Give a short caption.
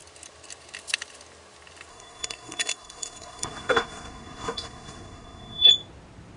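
Scattered light clicks and knocks of parts being handled.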